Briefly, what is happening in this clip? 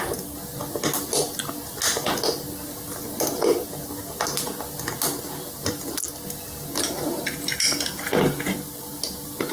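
Drill bit in a wooden hand-held handle twisted by hand against the rivet of a diecast toy car's base, giving faint, irregular clicks and scrapes of steel on the rivet's metal as the rivet head is drilled out without a power drill.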